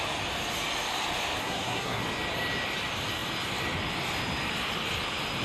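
Steady jet aircraft engine noise with a faint high whine running through it.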